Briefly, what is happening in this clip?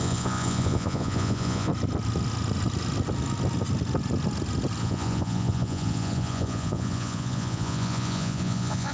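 Steady engine and road noise of a moving vehicle, heard from on board while it travels along a paved road.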